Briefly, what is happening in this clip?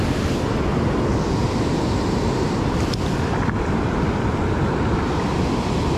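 Steady roar of river whitewater pouring over a low concrete weir.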